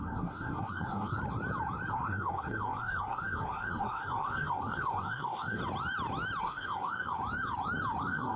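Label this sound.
fire engine siren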